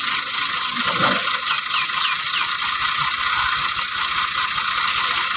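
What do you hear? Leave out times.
Tractor-powered borehole drilling rig running, a steady, fast mechanical clatter with no let-up.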